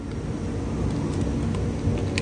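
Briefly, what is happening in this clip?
Light metallic clicks and clinks, scattered irregularly, as a steel snap ring is pried into its groove on an automatic transmission's high clutch drum with a screwdriver.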